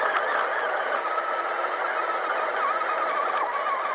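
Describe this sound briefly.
Radio-controlled truck's electric motor and geared drivetrain whining under throttle, heard from on board. After a short quiet start come a few short bursts with the whine gliding up in pitch.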